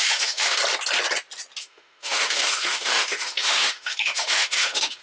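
Plastic wrapper of a Tim Tam biscuit packet crinkling and rustling as it is pulled open by hand, in quick bursts with a short break about one and a half seconds in.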